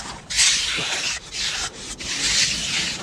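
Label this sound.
trowel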